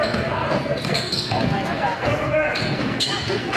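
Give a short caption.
Live basketball game in a large gym: a basketball dribbled on the hardwood floor, sneakers squeaking, and players, coaches and spectators calling out indistinctly, all with gym echo.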